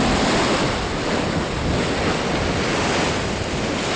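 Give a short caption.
Geyser erupting: a loud, steady rush of steam and spraying hot water.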